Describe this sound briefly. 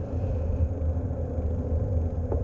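Steady wind noise on a GoPro's microphone while cycling, over road and tyre noise.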